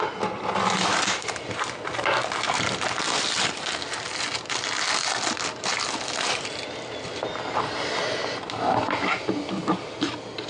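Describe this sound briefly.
An Upper Deck hockey card box being unsealed and opened by hand: irregular rustling, scraping and rubbing of the wrapper and cardboard, in short bursts with brief pauses.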